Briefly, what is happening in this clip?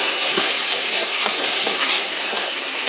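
Typhoon rain falling on a car's windshield and body, heard from inside the cabin: a dense, steady patter with no let-up.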